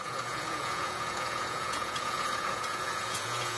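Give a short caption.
Countertop blender motor running steadily, churning a thick load of beans and chopped vegetables and working through it slowly.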